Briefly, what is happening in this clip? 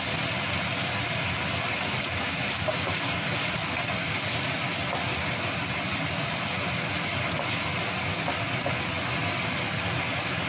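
Sliced shallots, garlic and carrot sticks sizzling steadily in oil in a wok, stirred with a wooden spatula that scrapes and taps against the pan now and then.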